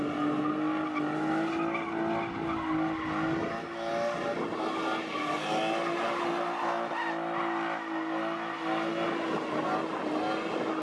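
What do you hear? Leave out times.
BMW E30 sedan drifting.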